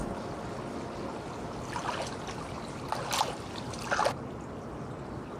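Water running and trickling, with a few brief splashes or sloshes between about one and a half and four seconds in.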